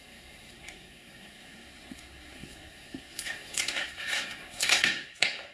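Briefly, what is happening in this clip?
Porcelain beads and small metal parts lightly clinking and scraping against each other and against steel pliers as a strung necklace is handled.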